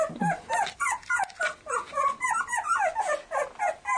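Young boxer puppies whining: a steady stream of short, high-pitched cries that bend downward in pitch, about four a second.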